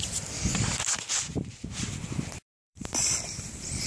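Irregular rustling with a few soft knocks and clicks in grass, the sound of hands and footsteps moving about, at a moderate level. The sound cuts out completely for a moment about two and a half seconds in.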